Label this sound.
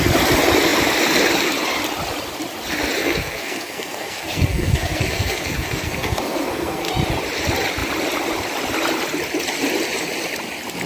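sea waves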